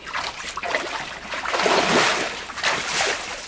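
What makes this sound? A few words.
water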